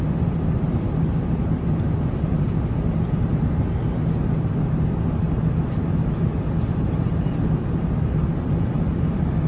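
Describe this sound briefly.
Steady cabin noise inside an Airbus A350-900 in flight: a constant low hum from its Rolls-Royce Trent XWB engines and the airflow, unchanging throughout.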